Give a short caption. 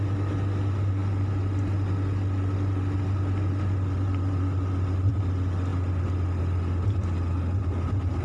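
Steady in-cabin drive noise from a Mercedes-Benz car cruising on a wet road: a low engine and road drone with tyre hiss.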